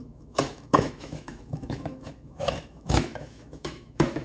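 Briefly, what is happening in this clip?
Cardboard shipping box and its packaging handled and opened by hand: irregular knocks, clicks, rustling and scraping throughout.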